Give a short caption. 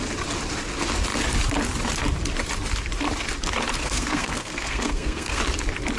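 Mountain bike riding over a rough dirt trail strewn with branches: a steady low rumble with many quick clicks, knocks and crackles from the tyres and bike over sticks and stones.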